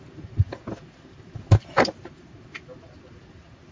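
A few short, sharp metallic clicks and snaps as a small screwdriver pries spot-welded nickel strips off the battery pack's lithium-ion cells. The two loudest come close together a little under two seconds in.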